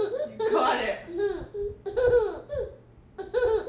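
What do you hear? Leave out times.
A toddler laughing hard in repeated bursts, with short pauses between them.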